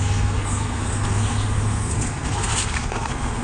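Outdoor ambience: a steady low hum with small birds chirping now and then.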